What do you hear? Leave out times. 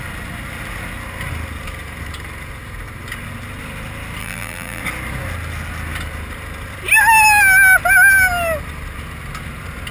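Quad bike (ATV) engine running steadily while riding over a snowy track.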